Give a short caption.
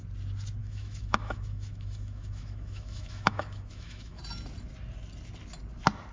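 Hand tools on a 2017 Honda Foreman 500's front brake caliper, metal on metal: a few separate sharp clicks and knocks.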